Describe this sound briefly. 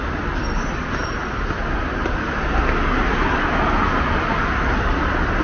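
Steady city street traffic noise.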